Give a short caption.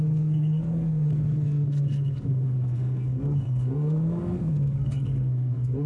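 Volkswagen Golf GTI four-cylinder engine, heard from inside the cabin while driving.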